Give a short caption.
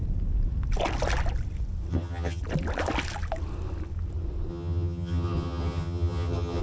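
Hooked rainbow trout splashing and thrashing at the surface of shallow water as it is drawn in to be landed.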